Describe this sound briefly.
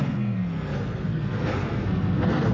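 A car engine and exhaust revving again and again.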